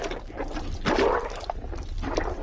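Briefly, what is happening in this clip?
Hippopotamus chewing a mouthful of watermelon and greens: wet, juicy crunching and squelching.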